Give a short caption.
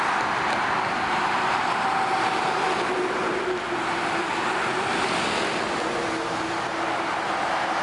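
Motorway traffic: lorries and cars passing in a continuous rush of tyre and engine noise.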